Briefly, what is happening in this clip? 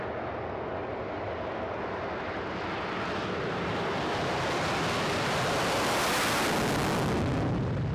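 Saab 37 Viggen's Volvo RM8 turbofan at full afterburner during the takeoff roll.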